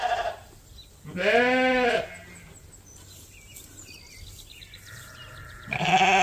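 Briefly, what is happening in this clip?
Sheep bleating repeatedly, about ten separate calls of differing pitch, some deep and some higher, with short gaps between them.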